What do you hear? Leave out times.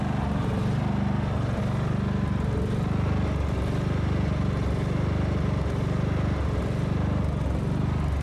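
16 hp Kohler riding-mower engine running steadily on a newly fitted carburetor, a rapid even pulsing exhaust note.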